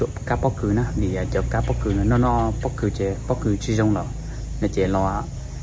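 A man talking in Hmong, his voice rising and falling in short phrases, over a steady low background hum.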